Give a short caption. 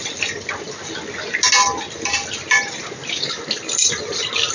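Several sharp clinks of kitchen utensils against cookware.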